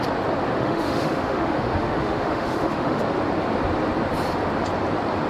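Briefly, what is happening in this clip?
A steady rushing noise, with a few faint, short slurps as a person sucks long strands of food into his mouth.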